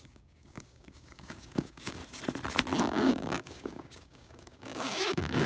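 Metal zipper on a fabric first-aid kit case being unzipped in two pulls, a longer rasp from about one and a half to three and a half seconds in and a shorter one near the end, after a few light clicks of the metal pull.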